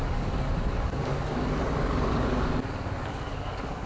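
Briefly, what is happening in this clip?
BMW G 310 GS motorcycle's single-cylinder engine running as the bike is ridden, with heavy low rumble.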